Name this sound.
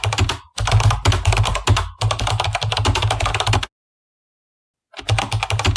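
clicking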